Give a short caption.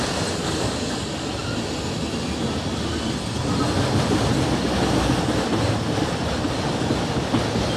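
Freight train cars rolling slowly over a grade crossing.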